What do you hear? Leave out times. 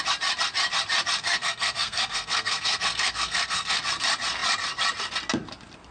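24-inch takedown buck saw cutting through a 10-inch log in rapid, even push-pull strokes.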